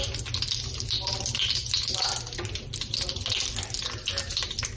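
Brown sugar melting and browning in a pan on the stove, bubbling and sizzling with irregular crackles and pops.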